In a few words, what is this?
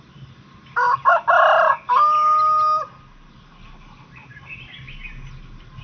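rooster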